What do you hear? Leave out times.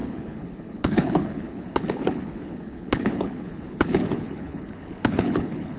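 Aerial firework shells bursting.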